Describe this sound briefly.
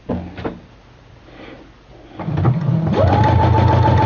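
Several light clicks and taps.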